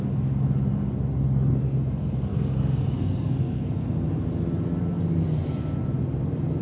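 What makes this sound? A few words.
engine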